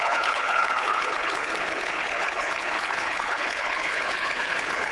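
Audience applauding: many hands clapping steadily, a little louder in the first second.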